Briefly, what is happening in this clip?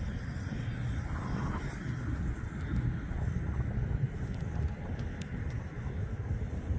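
A steady low rumble of wind buffeting the microphone, with the faint whine of a radio-controlled F-15 model jet's engines as it taxis across grass.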